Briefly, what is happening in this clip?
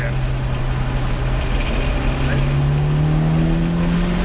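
Mitsubishi Lancer Evolution VIII's turbocharged four-cylinder engine heard from inside the cabin, pulling in gear on light throttle, its note rising slowly and steadily, with road rumble underneath.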